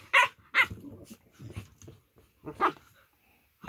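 Two dogs in rough play, one giving about six short barks with low growling between them.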